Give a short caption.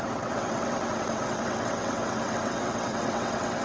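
Carbide-insert face mill on a Kearney & Trecker milling machine cutting across a raw cast iron casting.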